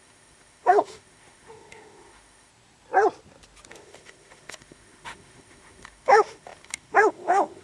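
Young rottweiler pup barking: five loud barks, two spaced apart and then three close together near the end.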